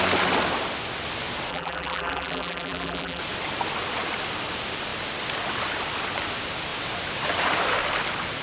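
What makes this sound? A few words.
ship horn, ferry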